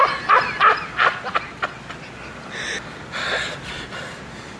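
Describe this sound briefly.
Canada goose giving short barking honks.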